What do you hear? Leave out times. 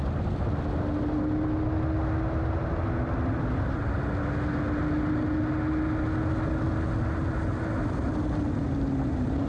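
KTM RC 390's single-cylinder engine running hard on track at speed, its pitch gliding up and down with throttle and gears, under heavy wind rush.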